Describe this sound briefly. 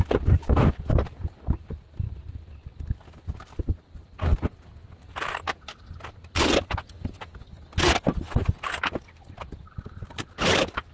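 Irregular wooden knocks, clunks and scrapes of pine 2x4 boards being handled, set down and fitted together on a wooden workbench, some coming in quick clusters.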